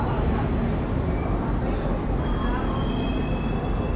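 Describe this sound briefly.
Passenger train's wheels squealing as it slows into the station: several long, high-pitched squeals over a steady rumble.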